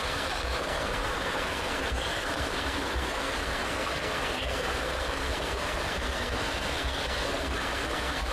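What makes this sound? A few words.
outdoor ambience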